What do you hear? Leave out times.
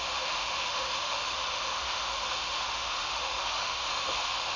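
Steady rush of water flowing and splashing inside a storm drain pipe, echoing in the enclosed pipe.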